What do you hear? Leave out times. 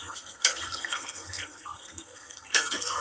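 Spatula stirring chicken in a non-stick kadhai.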